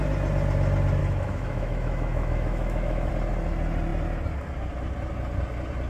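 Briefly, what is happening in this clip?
2016 Kenworth W900 tri-axle tractor's diesel engine idling.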